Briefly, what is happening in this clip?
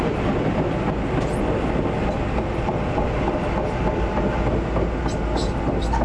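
Crawler excavator driving off a low-bed trailer and across a gravel yard: the diesel engine runs steadily under the continuous clatter of the steel tracks, with scattered clanks.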